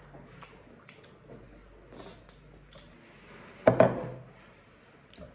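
Close-up eating sounds of noodle soup: soft slurps, chewing and small clicks of metal spoons and forks against ceramic bowls, with one short louder burst about four seconds in.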